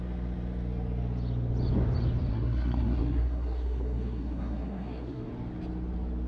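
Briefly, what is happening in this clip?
A large engine idling steadily.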